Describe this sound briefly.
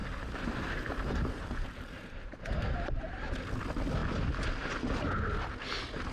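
Riding a rough enduro trail: gusty wind noise on the microphone mixed with the bike rattling and its tyres rolling over rocks and roots.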